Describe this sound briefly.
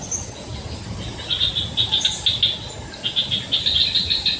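A chorus of small calling animals.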